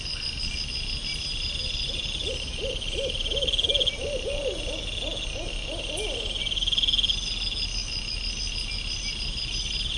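Crickets chirping steadily in a pulsing night chorus. About one and a half seconds in, an unseen animal gives a run of about a dozen short, low calls, roughly three a second, lasting some four seconds.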